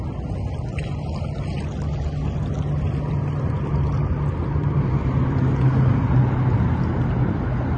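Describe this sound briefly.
Steady rush of road traffic on a nearby bridge.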